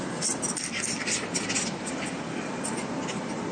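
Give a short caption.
Small light clicks and tinkles of a beaded phone charm with metal fittings and a plastic phone case being handled.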